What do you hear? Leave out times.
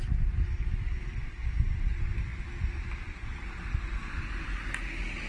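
Wind buffeting the microphone, an uneven low rumble that rises and falls in gusts.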